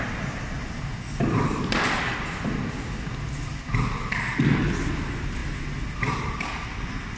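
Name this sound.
tennis ball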